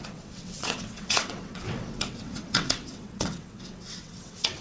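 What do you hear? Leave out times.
Black plastic pipe and its fittings being handled and worked by hand.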